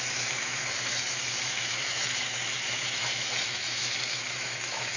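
Rib eye steak frying in a hot pan: a steady sizzle.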